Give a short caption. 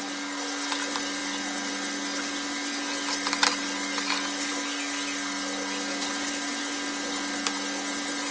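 Steady electrical hum with a faint hiss, and a few faint light clicks as wires and a soldering iron are handled.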